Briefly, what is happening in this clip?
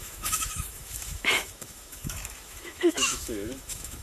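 Young goat kids bleating.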